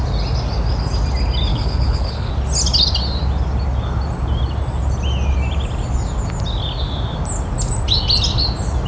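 Small songbirds singing faintly, a string of short chirps and warbled phrases, the loudest about a third of the way in and again about three quarters through, over a low steady rumble.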